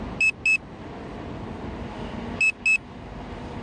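Drone remote controller beeping an alert while the drone is in return-to-home mode: pairs of short, high beeps about every two seconds, over a steady background hiss.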